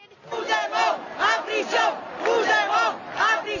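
A crowd of demonstrators shouting together, their voices rising and falling in a regular rhythm about twice a second like a chanted slogan. It starts about half a second in.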